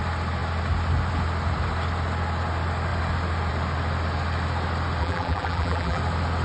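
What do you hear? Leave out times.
Ford farm tractor running steadily while pulling a John Deere 410 round baler through hay, its engine drone growing gradually louder as it comes closer.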